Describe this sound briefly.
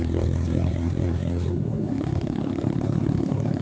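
Small motorcycle engine running while riding along a road, with wind noise on the microphone.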